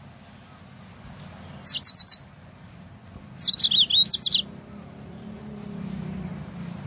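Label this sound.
canary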